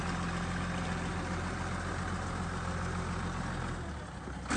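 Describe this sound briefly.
Ford 7840 tractor's six-cylinder turbo diesel engine idling steadily.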